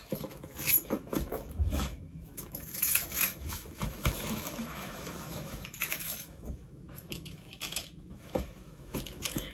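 Rustling and crinkling of a backpack, clothing and packed items being handled and stuffed into the bag, with scattered knocks and clicks.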